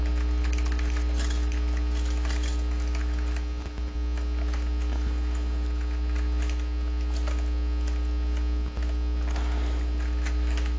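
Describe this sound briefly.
Steady electrical mains hum, the loudest sound throughout. Computer keyboard keystrokes are heard over it in short runs as code is typed.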